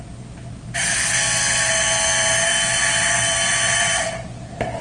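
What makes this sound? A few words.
motor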